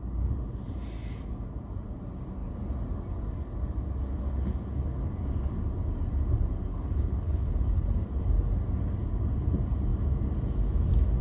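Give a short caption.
Car driving on a highway, heard from inside the cabin.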